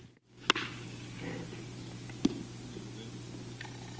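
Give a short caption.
Baseball infield practice.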